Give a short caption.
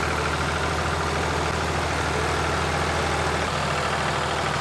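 Tractor engines running steadily while pulling cultivators through the soil.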